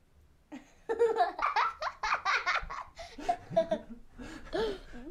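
People laughing: a run of laughter starting about half a second in, followed by a few shorter laughs.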